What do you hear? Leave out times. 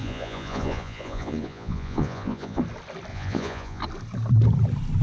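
Water slapping and lapping against the hull of a Jackson Coosa FD kayak.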